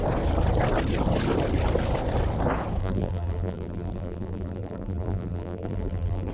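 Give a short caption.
A sailboat motoring under engine: a steady low engine drone, with water rushing and splashing along the hull and wind on the microphone.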